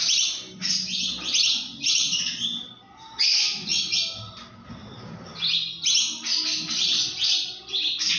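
Young budgerigar being hand-fed, giving raspy high-pitched begging chirps in quick runs of bursts, with a short lull around the middle.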